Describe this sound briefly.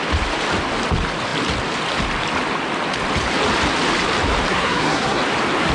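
Whitewater of a river rapid rushing steadily.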